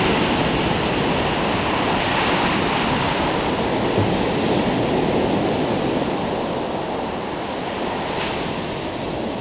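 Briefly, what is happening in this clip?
Ocean surf washing onto a beach, with wind blowing over the microphone.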